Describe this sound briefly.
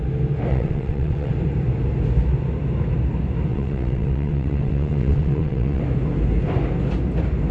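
Korail Class 351000 electric subway train running through a tunnel, heard from inside the carriage: a steady low rumble with scattered faint clicks and knocks from the wheels and car body.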